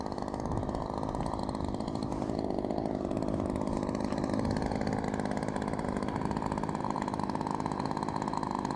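Single-cylinder two-stroke petrol engine of a model aeroplane, an NGH GT17, running steadily on the ground and turning its propeller. The engine is still being broken in.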